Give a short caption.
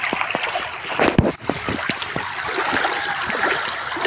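Shallow muddy creek running.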